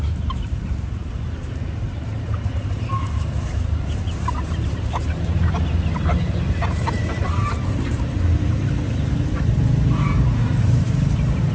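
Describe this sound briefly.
A flock of young chickens making short, scattered clucks and peeps while foraging, over a steady low rumble.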